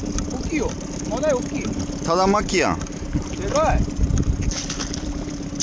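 Short spoken remarks in Japanese over a steady low hum, with a low rumble of wind on the microphone about four seconds in.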